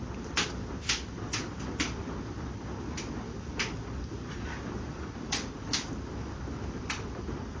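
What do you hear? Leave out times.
Thin dead branches being snapped by hand into short firewood lengths: a string of sharp, irregular cracks.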